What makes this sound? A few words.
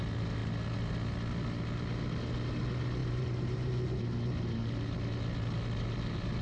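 kart engine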